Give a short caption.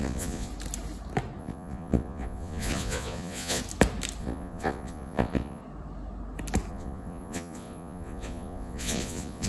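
Hands brushing, tapping and shifting a cardboard box.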